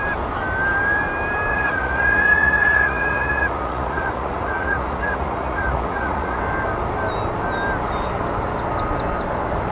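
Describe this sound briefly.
Distant bird calls.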